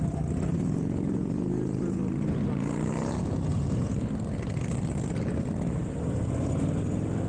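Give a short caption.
Motorcycle engines running as a group of motorcycles rides off together. The engine note rises and falls several times with acceleration and gear changes.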